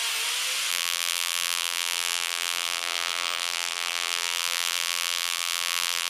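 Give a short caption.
Small metal parts clicking and knocking as they are handled and fitted.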